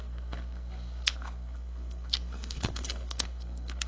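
Close-up chewing and crunching of a chocolate-coated Pepero biscuit stick, with scattered sharp clicks and crackles that come thicker in the second half as the clear plastic wrapper is handled.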